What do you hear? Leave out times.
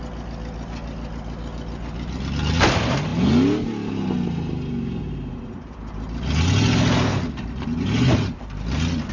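Demolition derby car engine running and revving in repeated short bursts as the cars are moved.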